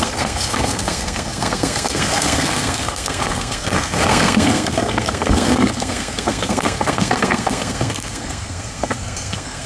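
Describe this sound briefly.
Large fan-palm leaves rustling and scraping as they are handled and moved, with scattered light knocks and clicks.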